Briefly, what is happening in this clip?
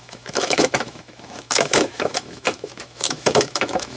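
Scissors snipping through a doll box's clear plastic window, an irregular string of sharp snips with the stiff plastic crackling as it is bent and pulled.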